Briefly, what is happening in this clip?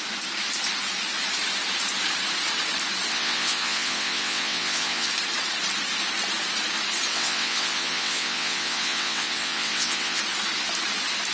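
Heavy rain falling steadily on a paved garden patio and plants, with frequent sharp ticks and splashes of drops landing close by.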